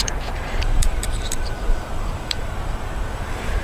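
Small sharp clicks and taps of a tiny ND filter being pried off and snapped onto the lens of a DJI Osmo Pocket 3. There are a handful of clicks, scattered over the first three seconds.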